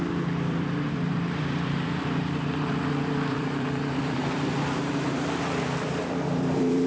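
Vehicle engines running steadily, growing louder near the end as a pickup truck and an SUV drive past close by on the snow- and ice-covered road.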